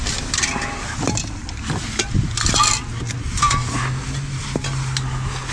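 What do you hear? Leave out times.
Metal aerosol spray-paint cans knocking and clinking against each other as they are rummaged through in a plastic crate and picked out, a quick run of clatters.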